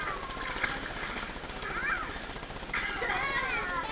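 High voices calling out briefly: a short call just after the start, another about one and a half seconds in, and a longer wavering call about two and a half seconds in, over a steady background hiss.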